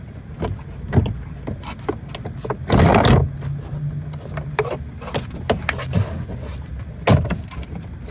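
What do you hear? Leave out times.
Plastic interior door trim panel of a Toyota Camry being handled and fitted back onto the door: scattered clicks and knocks as its tabs and clips go in.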